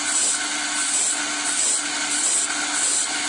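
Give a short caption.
Motor-driven grinding wheel sharpening a sawmill band saw blade, grinding tooth after tooth in a quick, even rhythm over the steady hum of its belt-driven electric motor.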